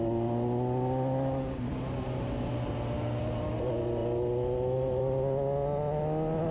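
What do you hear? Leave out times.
Kawasaki motorcycle engine heard from the saddle while riding, its pitch climbing as it accelerates, dropping back at gear changes and easing off into bends, several times over, with wind rush underneath.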